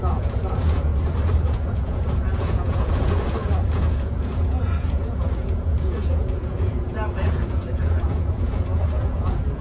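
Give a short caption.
Cabin noise inside a moving Alexander Dennis Enviro500EV battery-electric double-decker bus: a steady low road rumble with rattling from the interior fittings and a steady hum from the electric drive.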